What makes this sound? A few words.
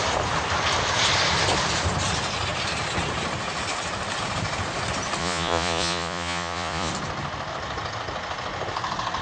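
truck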